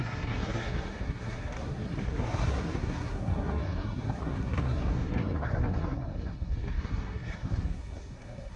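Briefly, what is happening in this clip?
Wind buffeting the microphone of a skier's camera during a downhill run, over the scrape and hiss of skis on packed snow that swells with each turn.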